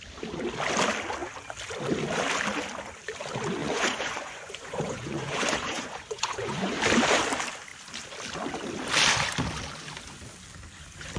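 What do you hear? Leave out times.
Canoe paddle strokes.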